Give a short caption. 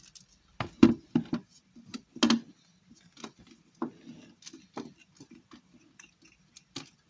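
Compacted peat nursery soil being scraped and picked out of a ficus ginseng's root ball with a hand tool.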